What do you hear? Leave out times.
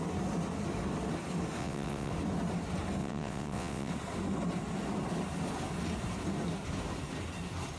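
Keisei 3600 series electric train running past over a level crossing.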